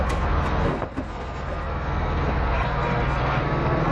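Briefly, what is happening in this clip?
A diesel tractor engine idling steadily under a rough noise haze, while a car is rolled over by hand.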